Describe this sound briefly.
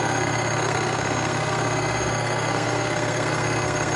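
Front-loading washing machine on a 1200 spin cycle, its drum spinning at a steady high speed with the laundry pinned to the drum wall, giving an unchanging drone with several constant tones.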